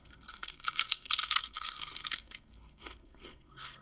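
A folded Lay's Classic potato chip being bitten and chewed close to a microphone. It gives a dense burst of crackly crunching from about half a second in for nearly two seconds, then sparser, softer chewing. The crunch is light and crisp, with "no resistance" in the chip.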